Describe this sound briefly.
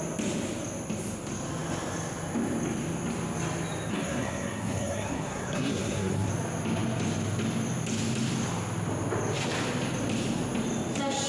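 Chalk writing on a blackboard: scattered sharp taps and scrapes of the chalk against the board, over a steady low hum.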